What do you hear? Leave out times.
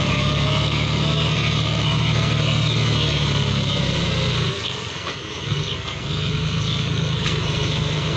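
John Deere 5036D tractor's three-cylinder diesel engine running steadily under load as it drags a tined implement through flooded paddy mud.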